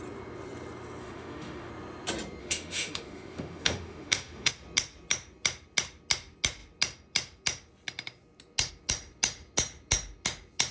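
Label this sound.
hammer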